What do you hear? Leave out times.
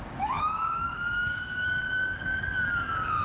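Fire engine's engine running with a steady rumble.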